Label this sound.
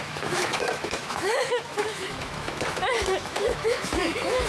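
ball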